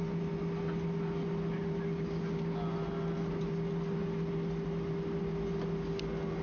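Cabin noise of an Airbus A320 taxiing after landing: a steady loud hum with two held tones over a low rumble from the aircraft rolling along the taxiway.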